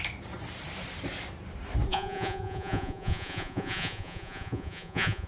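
Tall flat-pack cardboard furniture boxes being shifted upright against a wall: scuffs, rubs and bumps of cardboard. About two seconds in, a knock sets off a single ringing tone that lasts about a second and stops suddenly.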